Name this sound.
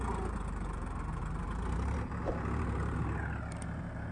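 tractor engine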